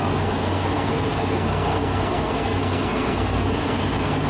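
Toilet paper production line machinery running: the conveyors carrying finished rolls give a steady mechanical hum and rumble with a low drone under it, unchanging throughout.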